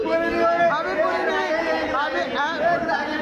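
Men's voices talking over one another, with one pitched voice standing out in the middle of the stretch.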